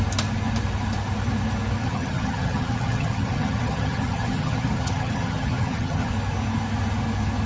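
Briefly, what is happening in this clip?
A steady low hum fills the background while breaded cassava croquettes fry in shallow oil, with a few faint pops and crackles now and then.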